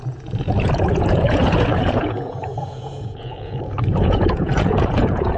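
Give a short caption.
Scuba diver breathing through a regulator underwater: short hissing inhalations alternate with longer, louder bubbling exhalations, about six or seven breaths at an even pace.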